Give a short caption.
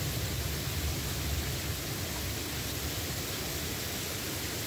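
Steady rain falling, with a low rumble of distant thunder underneath that swells now and then.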